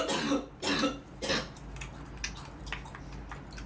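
A man coughing, three rough coughs in quick succession in the first second and a half, followed by a few faint clicks.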